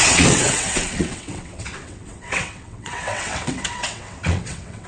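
Small 1/24-scale electric RC truck taking off across a vinyl floor, its motor and gears whirring loudly for about a second. Scattered knocks and scuffs follow.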